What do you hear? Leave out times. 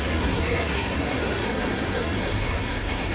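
Loaded freight tank cars rolling past close by: a loud, steady rumble and rattle of steel wheels on rail, with thin steady high tones ringing above it.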